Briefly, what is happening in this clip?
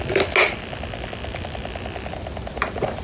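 Plastic water bottle being handled and drunk from: scattered clicks and crackles.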